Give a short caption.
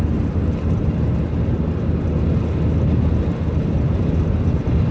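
Car driving along a road: a steady low rumble of road and engine noise heard from inside the moving car.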